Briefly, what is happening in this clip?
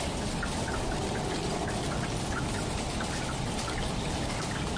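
Steady rain falling.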